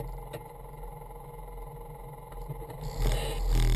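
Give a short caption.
Off-road vehicle's engine heard from on board as it drives a rocky dirt trail.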